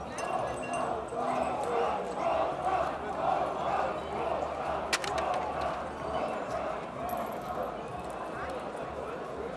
berlin, skalitzer straße: 1st may soundwalk (6) - the city, the country & me: 1st may soundwalk (6)
1st may soundwalk with udo noll
the city, the country & me: may 1, 2011